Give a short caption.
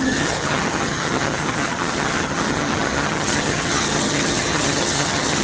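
KTM 300 two-stroke dirt bike engine under way, its pitch rising and dropping again and again as the throttle is opened and rolled off, over steady wind and trail noise.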